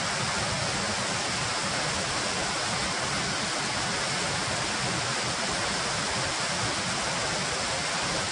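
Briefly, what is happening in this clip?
Steady rush of Soco Falls and its rocky mountain stream, water falling and tumbling over rock.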